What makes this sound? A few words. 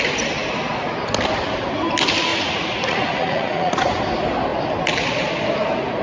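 pelota ball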